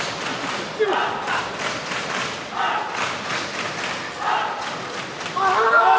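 Arena crowd chanting in a repeated rhythm, a shout about every second and a half, over steady crowd noise, with a single sharp thud about half a second in.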